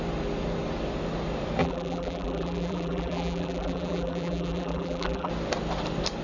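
Plastic clicks from a laptop battery pack being handled and slid into its bay: one click about two seconds in, then three sharp clicks in quick succession near the end as it seats. A steady hum runs underneath.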